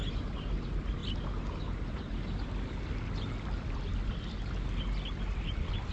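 Steady outdoor background noise, mostly a low rumble, with faint scattered high chirps.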